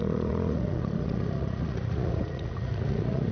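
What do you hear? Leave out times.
Small scooter-type motorbike's engine running under way, its pitch shifting with speed.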